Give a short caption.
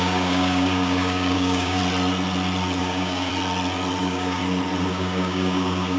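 Portable thermal fogging machine's pulse-jet engine running with a steady drone as it pumps out insecticide fog for mosquito control.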